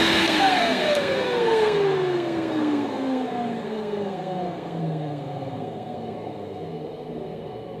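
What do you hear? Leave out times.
1980s Hoover Compact Deluxe 800 cylinder vacuum cleaner running, a little bit grumbly, its pitch wavering up and down.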